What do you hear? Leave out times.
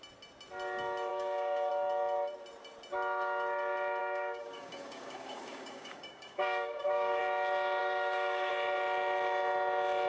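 A train's multi-note air horn sounds a series of blasts: two shorter blasts.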